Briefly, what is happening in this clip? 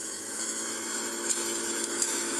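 Walk-behind soil-scraping weeder powered by a 7 HP Chinese-made four-stroke petrol engine, running steadily under load as its vertical-shaft rotary blades scrape the ground down to bare soil. The sound grows gradually louder as the machine comes around the tree.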